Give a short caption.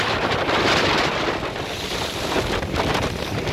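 Strong gusting wind buffeting the microphone over rough seas rushing and breaking along a ship's hull.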